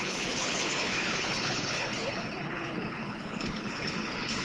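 Steady road and traffic noise from a moving vehicle, an even rush of tyres, engine and air, heard from inside the cabin.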